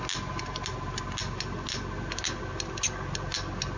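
A small handheld knife sharpener drawn stroke by stroke into the serrations of a knife blade, making short sharp clicks about twice a second as the edge is touched up.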